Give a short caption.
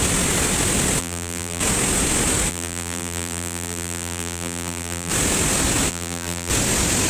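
Steady rush of whitewater rapids in a fast river.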